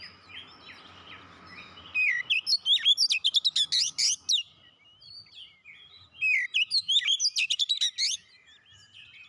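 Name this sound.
magpie-robin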